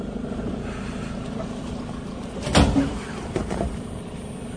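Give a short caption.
A vehicle's engine idling steadily.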